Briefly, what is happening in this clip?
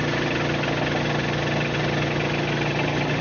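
Kioti compact tractor's diesel engine running, moving a log on its front loader.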